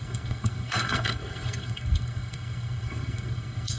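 Light metallic clicks and taps from handling a disassembled pin-tumbler lock cylinder and its small pins: a few sharp clicks about a second in and again near the end.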